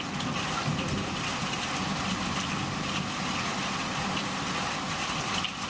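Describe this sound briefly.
Heavy rain falling steadily in a thunderstorm, a constant hiss. Under it a low rumble swells and fades a few times.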